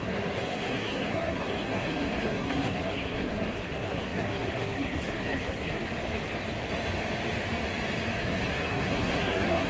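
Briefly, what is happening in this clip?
Train rolling past with a steady, continuous wheel-on-rail noise that swells slightly a few times.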